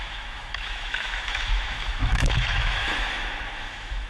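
Ice hockey skates scraping and gliding on the ice, heard close on a helmet-mounted microphone, with a sharp click about three quarters of a second in and a loud crack of a hockey stick hitting the puck about two and a half seconds in.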